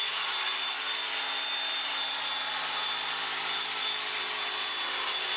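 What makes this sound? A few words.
shearing clippers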